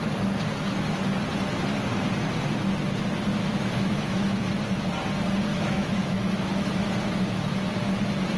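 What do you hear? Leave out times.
PVC coating line for welded wire mesh running: a steady low machine hum under an even rushing noise from its motors and blowers.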